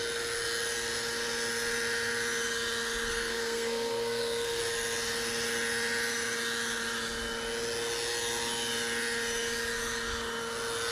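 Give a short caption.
Scale Bell 47G radio-controlled model helicopter, its small engine and rotors running steadily as it hovers and manoeuvres low.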